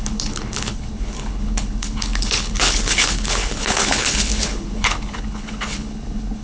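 Plastic shrink-wrap being peeled off a CD case and crumpled by hand: irregular crinkling and crackling.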